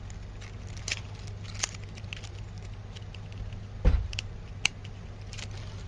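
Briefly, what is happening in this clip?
Handling noise from a W960 steel mobile phone watch: irregular clicks, taps and short jangles of its metal link bracelet and case in the fingers.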